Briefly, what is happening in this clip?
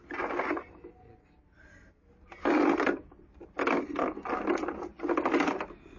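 Plastic toy jeep pushed across a tiled floor, its plastic wheels and gearing clattering in several short bursts of rapid clicks.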